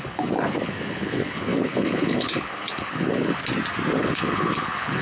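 Metal clinks and knocks of a hand tool and parts against the gearbox casing of a Kobashi rotary tiller while it is being worked on: about half a dozen sharp, irregularly spaced clinks over low handling rustle.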